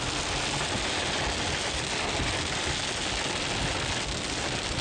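Heavy rain falling on a car's roof and windshield, heard from inside the cabin as a steady, dense hiss.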